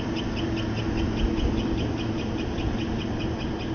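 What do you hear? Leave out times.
GMC Yukon V8 engine running steadily, with a fast, even ticking over a low hum; the engine's owner presents it as having a problem.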